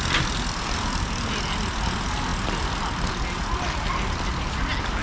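A steady low outdoor rumble, with a short high chirp rising sharply about five seconds in.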